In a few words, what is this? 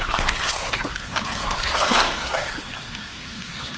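water splashing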